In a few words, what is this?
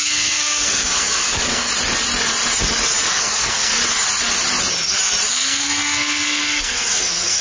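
power tool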